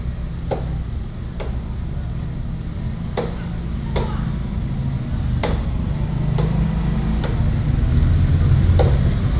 Minsheng Rd., Liuqiu Township - In the street
In the street, In front of the convenience store